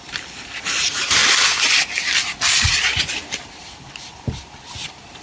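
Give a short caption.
Paper tissue rubbing and crinkling against the brass cylinder of a small toy steam engine as it is wiped, in three irregular bursts with a few light knocks between.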